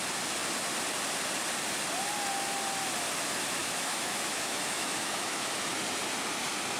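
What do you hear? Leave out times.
Dudhsagar Falls in monsoon flood: a steady, loud rush of heavy water pouring and crashing over the rock face.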